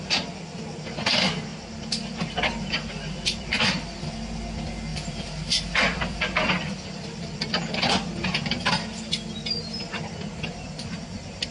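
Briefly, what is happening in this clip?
Hitachi EX120 hydraulic excavator's diesel engine running steadily as the machine works through brush.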